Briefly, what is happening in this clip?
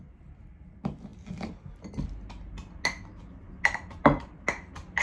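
Metal pestle pounding garlic cloves in a metal mortar.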